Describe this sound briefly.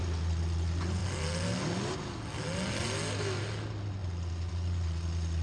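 A demolition derby car's engine idling steadily, heard from inside the stripped cabin.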